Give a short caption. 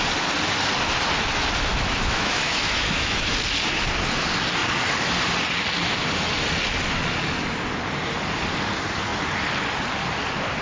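Outdoor wind.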